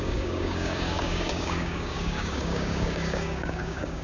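A motor vehicle engine idling steadily with a low hum. A few light clicks sound over it, and one sharper click comes near the end.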